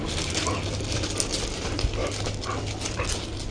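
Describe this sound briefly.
A Belgian Malinois and a mixed-breed dog play-wrestling on gravelly ground: their paws scuff and crunch in many short scrapes and crackles.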